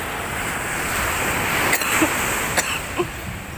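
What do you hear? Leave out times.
Sea surf breaking on a sandy beach.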